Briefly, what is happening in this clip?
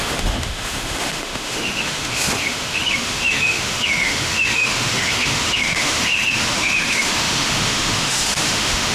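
A songbird singing runs of quick chirps in several phrases over a steady outdoor hiss, with a few sharp clicks.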